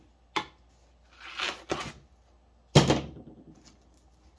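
Corrugated cardboard record mailer being opened by hand: a few crisp cardboard clicks and a short rustle as the flaps fold back, then a louder thump about three seconds in.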